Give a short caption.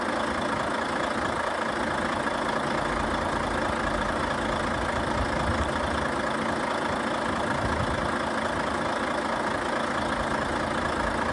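Volvo FH 500 truck's 13-litre inline-six diesel idling steadily.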